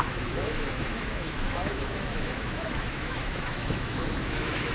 hase-dera, kamakura, japan - garden path
walk through garden just before closing time, steps, stones, waters, passers-by, birds